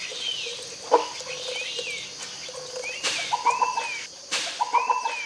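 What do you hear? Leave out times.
Birds calling.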